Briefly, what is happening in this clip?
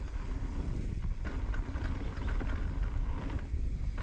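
Mountain bike riding fast down a dirt and loose-gravel trail: steady wind rush on the microphone with tyre noise over stones, and scattered rattles and knocks as the bike hits bumps.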